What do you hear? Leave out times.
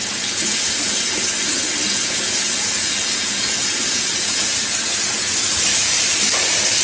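Bathroom sink tap running in a steady stream.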